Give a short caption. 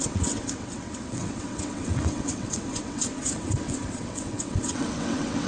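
Rabbit chewing dry hay.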